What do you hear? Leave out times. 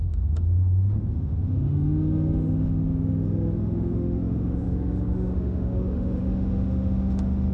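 Cammed small-block V8 of a 1986 Camaro IROC-Z, heard from inside the car as it pulls away and accelerates.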